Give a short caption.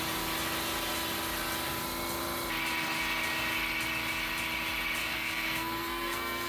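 Log-cutting machine with a large circular saw blade running, a steady whining hum whose pitch shifts slightly a few times.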